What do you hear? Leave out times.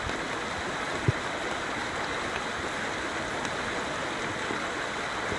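Fast-flowing creek rushing steadily over riffles.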